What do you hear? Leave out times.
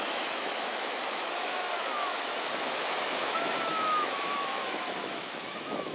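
Small waves breaking and surf washing in, a steady rushing of water.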